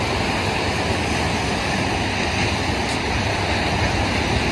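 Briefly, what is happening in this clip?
Ocean surf breaking on a sandy beach.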